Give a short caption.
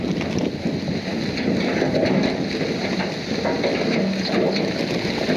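Bulldozer working, pushing rock and dirt.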